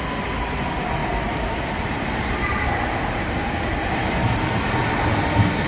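Berlin S-Bahn electric train approaching along the platform track, its rumble growing gradually louder, with a faint steady whine above it.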